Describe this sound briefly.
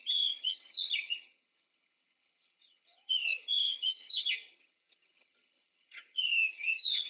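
Pied bushchat (decu) singing in full voice.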